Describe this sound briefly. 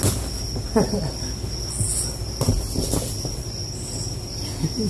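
Steady high-pitched cricket chorus, with a few sharp smacks of boxing gloves landing.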